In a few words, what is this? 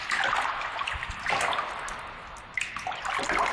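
water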